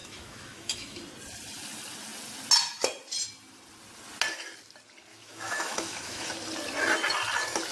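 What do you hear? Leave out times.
Masala frying in oil in an aluminium pot, sizzling and bubbling, while a metal spoon stirs it and knocks against the pot a few times.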